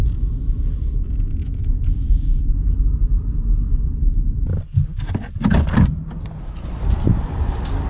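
Low, steady engine and road rumble of a Ram pickup heard from inside the cab as it rolls in slowly. About four and a half seconds in come several loud, sharp knocks and clatters, and then a steady outdoor hiss with some low hum.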